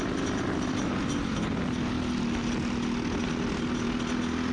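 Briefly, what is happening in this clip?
Briggs & Stratton LO206 four-stroke single-cylinder kart engine racing at full throttle, heard on board the kart.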